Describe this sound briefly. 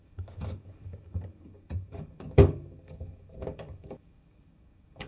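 Phillips screwdriver driving screws to fix a replacement door lock into a Samsung ecobubble washing machine's door opening: a run of small, irregular clicks and ticks.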